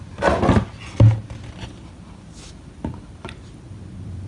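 Trading cards being handled: a short rustle of cardboard sliding, then one sharp tap about a second in, and a couple of faint ticks later.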